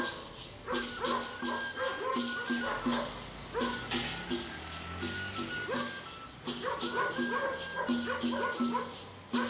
Escandón, Ciudad de México, D.F., Mexico - El barrio
Just around the corner! Mexico City!